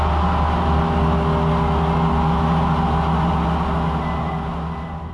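CNC mill cutting with an end mill under flood coolant: steady spindle and cutting noise with the hiss of coolant spray, several steady tones over a low hum, easing slightly near the end.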